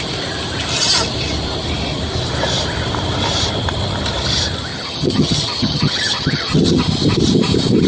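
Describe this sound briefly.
Outdoor pond-bank ambience with a steady high-pitched drone, typical of an evening insect chorus.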